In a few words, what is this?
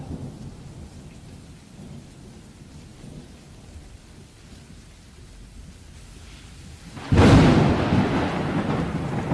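thunder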